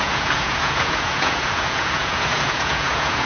Soundscapes > Nature
Gentle spring rain may 05/02/2023
Gentle spring rain
country, field-recording, nature, rain, rural, spring